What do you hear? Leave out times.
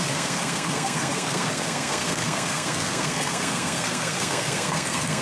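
A steady, even rushing noise, like running water, with no breaks or distinct calls.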